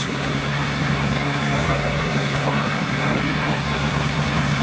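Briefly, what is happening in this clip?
Steady engine noise of fire-scene vehicles under indistinct background voices.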